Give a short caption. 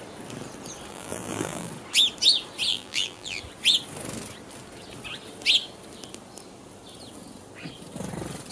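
Blue tits flitting around a hanging fat-ball feeder, wings fluttering as they land and take off, with short high chirps scattered through.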